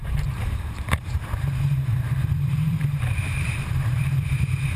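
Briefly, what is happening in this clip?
Rigid inflatable boat running at speed: a steady, loud low rumble of the boat and water, muffled through a GoPro's waterproof housing.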